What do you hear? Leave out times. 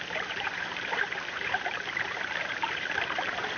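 Steady rushing and trickling of river water.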